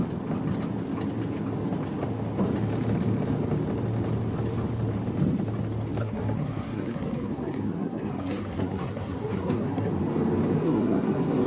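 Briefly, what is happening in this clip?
Engine and road noise inside a moving medium-size route bus, a steady hum with occasional knocks and rattles from the body.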